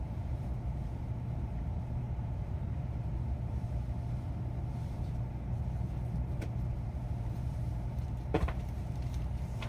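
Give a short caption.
Steady low rumble of a Shinkansen passenger cabin while the train is running, with a few faint light clicks.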